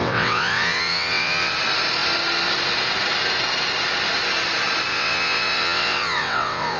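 Miter saw motor spinning up with a rising whine and then running at full speed while the blade is lowered slowly through a short piece of wood. About six seconds in, the motor winds down with a falling whine once the trigger is released.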